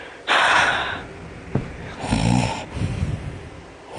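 A person making fake snoring noises with the mouth: a loud, noisy breath about half a second in, a small click, then a lower, voiced snore-like breath out about two and a half seconds in.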